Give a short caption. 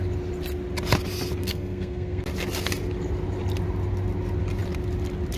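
Close-up eating sounds: chewing.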